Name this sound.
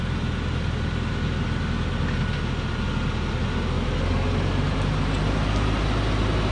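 truck engine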